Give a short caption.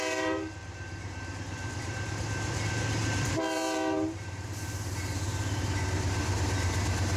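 BNSF diesel freight locomotives passing close by and sounding their air horn.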